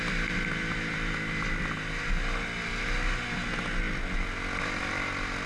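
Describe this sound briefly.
Dirt bike engine heard up close from the rider's helmet, its pitch rising and falling over and over as the throttle is opened and rolled off.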